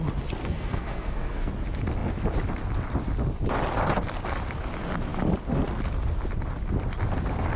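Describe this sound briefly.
Wind rushing and buffeting the microphone of a camera carried by a downhill skier, with the skis hissing and scraping over snow and swelling louder at several points, as on the turns.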